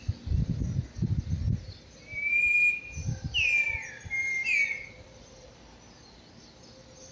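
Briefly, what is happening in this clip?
Small songbirds chirping in short clusters.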